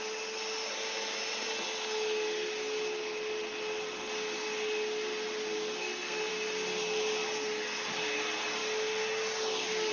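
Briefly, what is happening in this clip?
Bissell CleanView Helix bagless upright vacuum running on carpet.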